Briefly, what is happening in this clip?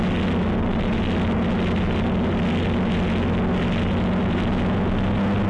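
1985 Suzuki GS700ES motorcycle's air-cooled inline-four running under way at parade pace.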